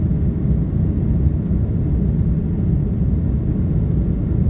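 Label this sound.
jet engine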